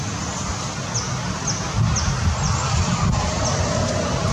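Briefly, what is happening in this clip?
Outdoor ambience: wind rumbling on the microphone, swelling a few times, with short, high, falling chirps scattered through it.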